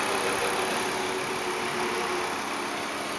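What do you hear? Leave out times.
Volvo S70's turbocharged 2.4-litre inline-five idling steadily, heard under the open hood.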